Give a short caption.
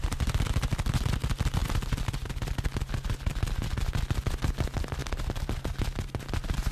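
Two small stitched fabric balls squeezed and rubbed together right up against a microphone.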